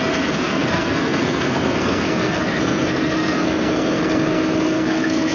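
Heavy diesel machinery running with a loud, steady rumble and rattle, with a faint steady whine underneath.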